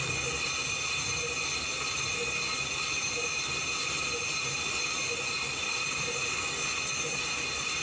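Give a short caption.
CNC lathe turning the worn threads of a steel drill-rig saver sub, the tool cutting steadily with a high, even squeal as the chips peel off. The tool has a little wobble in it.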